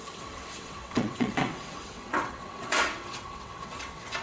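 A handful of short plastic clicks and knocks as a power cable's plug is handled and pushed into the power port on the back of a UV post-curing unit. Three come close together just after a second in, and the sharpest comes about three seconds in.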